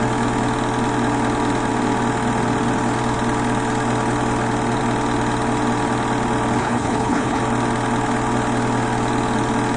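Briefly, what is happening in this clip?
Super 8 movie projector running: a steady, unchanging mechanical hum and clatter from its motor and film transport.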